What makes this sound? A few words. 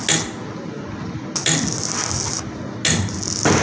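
metal clanking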